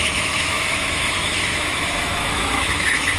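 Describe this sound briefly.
Go-kart motor running at speed around a track, its pitch rising and falling again and again as the kart speeds up and slows for corners, over a steady rush of wind and tyre noise.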